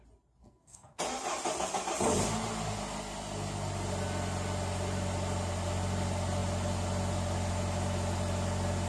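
Car engine starting up about half a second in, then settling into a steady idle.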